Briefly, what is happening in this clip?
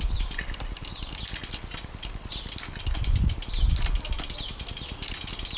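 Shimano 105 road-bike drivetrain cranked by hand on a workstand, the chain running over the chainrings and an 11-40 cassette while the gears are shifted through.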